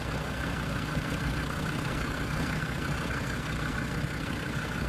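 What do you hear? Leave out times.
Land Rover Discovery 2's 2.5-litre inline-five turbodiesel (Td5) running at a steady idle.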